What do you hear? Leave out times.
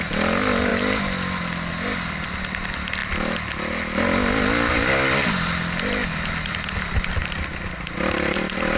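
Motocross bike engine running hard, its pitch climbing and dropping again and again as the throttle is opened and closed and the gears are shifted. Frequent sharp knocks run through it.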